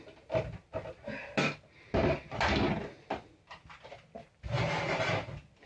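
Hollow knocks and clatter of a plastic toy mini wheelie bin handled with a plastic reacher-grabber: it is tipped over a cardboard box and set back down on a table. A few sharp knocks come one and a half to two and a half seconds in, then a rough scraping noise lasting under a second about four and a half seconds in.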